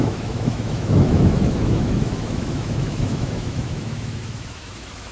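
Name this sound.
thunderstorm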